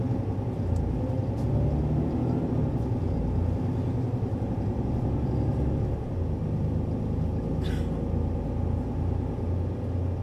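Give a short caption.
Mercedes-Benz O 530 Citaro city bus's diesel engine, heard from inside the passenger cabin, accelerating.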